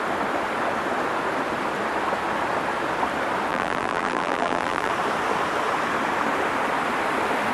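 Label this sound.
waterfall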